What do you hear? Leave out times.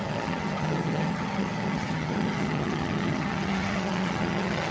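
Concrete boom pump truck's engine running hard while pumping concrete into the manure tank's wall forms.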